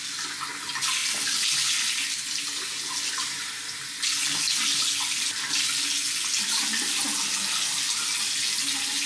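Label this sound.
water tap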